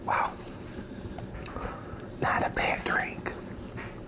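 A man sipping a drink from a glass with ice, up close to the microphone: a short slurp just after the start, then a louder run of slurping and mouth sounds from about two and a half to three and a half seconds in.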